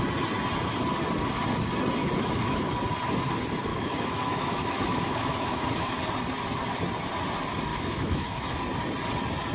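Aircraft turbine running steadily: a loud, even rush with a constant high whine.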